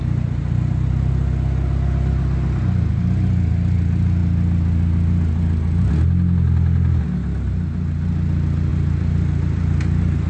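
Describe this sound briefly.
Peugeot 106's engine running at low revs while the car is manoeuvred into a parking space.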